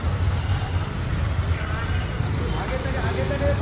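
Street traffic, a steady low rumble of engines and motorbikes on the road, with men's voices talking and calling out over it in the second half.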